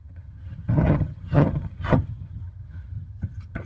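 Three short puffs of breath blowing out a small fire of burning wood shavings, the air rushing across the microphone, followed by a couple of faint taps.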